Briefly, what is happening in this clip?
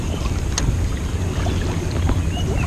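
Lake water sloshing and lapping close to the microphone, stirred by a wading angler landing a hooked bass.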